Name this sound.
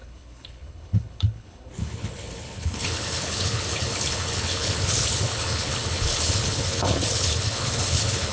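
water tap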